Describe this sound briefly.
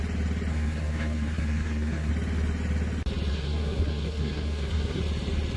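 Vermeer D10x15 Navigator horizontal directional drill rig running steadily, its diesel engine giving a deep, throbbing low drone throughout.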